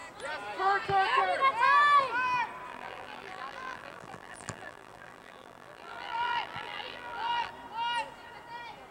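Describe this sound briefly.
Voices shouting and calling out in short bursts during a soccer game, from players and people on the sideline.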